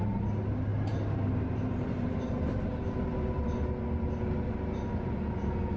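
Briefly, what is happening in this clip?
Cabin sound of a moving 2019 Nova Bus LFS CNG.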